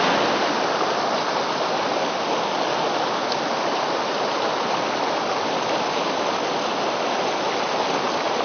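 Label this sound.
stream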